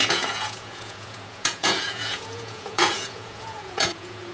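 A metal spoon clinking and scraping against a plate and the steel pot, about five sharp knocks, as soaked soya chunks are pushed off the plate into simmering gravy.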